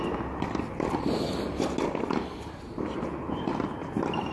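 Tennis ball rally on a hard court: sharp, separate pops of racket strings striking the ball and the ball bouncing, about one each second or two, the loudest about two seconds in.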